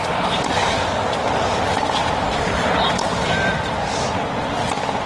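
Tennis ball struck by rackets in a baseline rally on a hard court: sharp pops about every second or so, two close together near the end, over a steady background hush.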